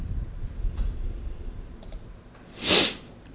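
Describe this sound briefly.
Computer mouse clicks, a few sharp single clicks spread out.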